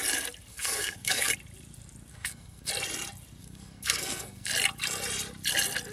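Hand milking a cow: jets of milk squirting from the teats into a part-filled metal can, each stream splashing into the froth, in short strokes about twice a second as the hands alternate.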